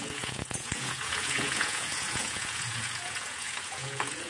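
Chopped onions sizzling in hot mustard oil in an iron kadhai, stirred with a metal skimmer spatula. A few clicks of the spatula against the pan come in the first second.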